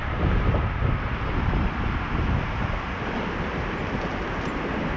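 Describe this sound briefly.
Wind buffeting an action camera's microphone on a moving bicycle, with rolling road noise and a few sharp knocks and rattles.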